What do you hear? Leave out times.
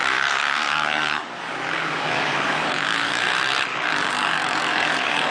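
Several two-wheel-drive race quads (ATVs) running hard on an ice track, their engines revving up and down in pitch as they race past.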